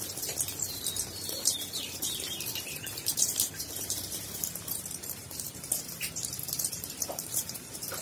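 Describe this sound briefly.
Steady rain falling, a dense patter of many small drop ticks.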